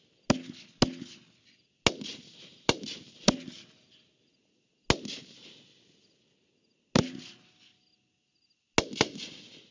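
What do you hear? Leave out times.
A World Class Fireworks 'Sky Fall' consumer firework cake firing.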